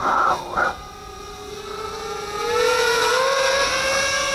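Redcat Carbon 210 racing quadcopter's 2204 2500KV brushless motors and propellers whining in flight, rising in pitch and swelling louder about two and a half to three and a half seconds in as the drone comes closer, then easing. Two brief whooshes come a little under half a second in.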